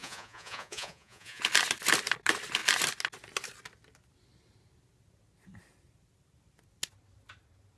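Paper crinkling and tearing as a wrapped package is pulled open by hand, loudest between about one and a half and three and a half seconds in. A single sharp click comes near the end.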